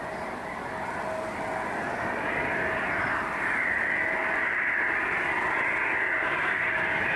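Eurofighter Typhoon's twin turbofan jet engines approaching on low approach, a rushing jet noise with a faint steady whine, growing steadily louder as the aircraft closes in.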